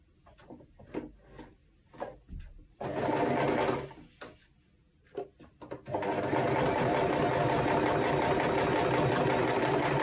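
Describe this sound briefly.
Janome sewing machine stitching.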